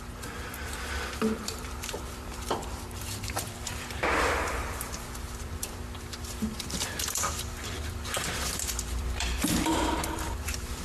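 Scattered clicks, taps and a brief scrape of a tool and hands working among the rubber hoses and clamps in a car's engine bay, with a few sharper clicks near the end, over a steady low background hum.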